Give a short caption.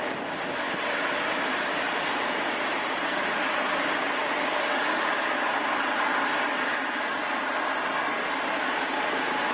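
Eurocopter EC135 helicopter running on the ground with its main rotor turning, ahead of take-off: a steady turbine whine with rotor noise.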